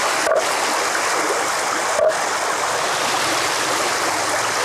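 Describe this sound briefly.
Steady rush of running stream water.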